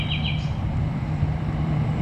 Großer Tiergarten, am sowjetischen Ehrenmal, Berlin, Germany - 3 nachtigallen am sowjetischen ehrenmal, tiergarten
3 nachtigallen (17 augenblicke des fruehlings)
3 nightingales (17 moments of spring)